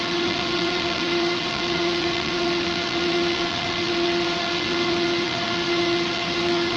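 Vario LF2 plus tram standing still, heard from inside the passenger cabin: its onboard electrical equipment gives a steady pitched hum over a constant background noise.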